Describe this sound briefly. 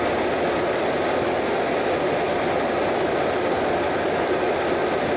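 Single-engine light aircraft's piston engine and propeller running steadily in cruise, heard from inside the cabin as a loud, even drone mixed with airflow noise.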